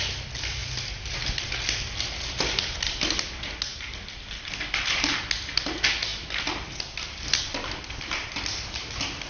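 Several people handling sheets of paper at once, crumpling and rustling them in a dense, irregular run of crackles and taps.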